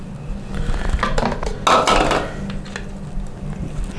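Small knocks and clatter of objects being handled and set down, with one sharp, louder knock about two seconds in.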